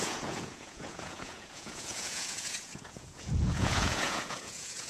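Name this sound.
skis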